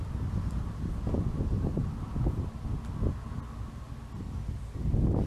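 Wind buffeting the microphone in irregular gusts over a steady low rumble of distant motorway traffic, with a louder gust near the end.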